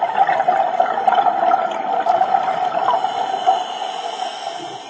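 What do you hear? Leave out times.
Underwater scuba breathing through a regulator.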